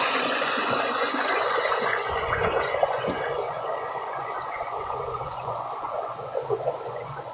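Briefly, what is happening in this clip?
Water gushing from a hose outlet and running over the rocks of a mountain stream, a steady rushing that grows steadily fainter.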